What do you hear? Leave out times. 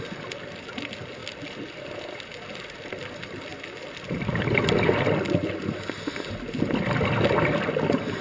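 Scuba diver's exhaled bubbles from the regulator, heard underwater.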